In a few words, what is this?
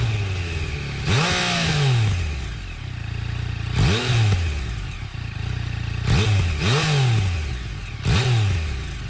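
motorcycle exhaust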